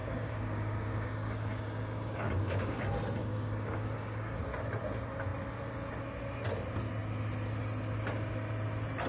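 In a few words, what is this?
excavator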